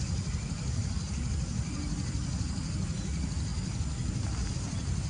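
Uneven low rumble of wind buffeting the microphone, over a faint steady outdoor hiss; nothing distinct stands out.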